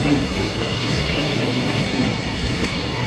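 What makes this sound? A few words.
freight train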